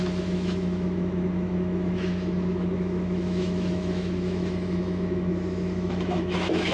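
A steady electric motor hum with a constant low tone. A few light knocks and rustles come near the end.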